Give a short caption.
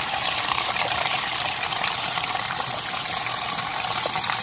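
Backyard rock fountain's water splashing and trickling steadily into its pond.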